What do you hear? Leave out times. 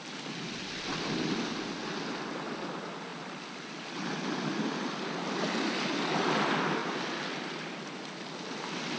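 Small sea waves breaking and washing over a shingle beach.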